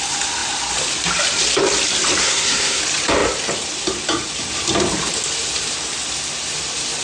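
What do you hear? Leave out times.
Kitchen tap running into a colander of somen noodles as they are rinsed by hand in cold water.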